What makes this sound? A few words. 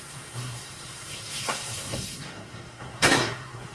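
kitchen tap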